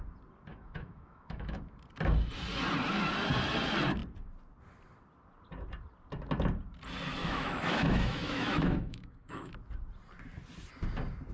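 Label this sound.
drill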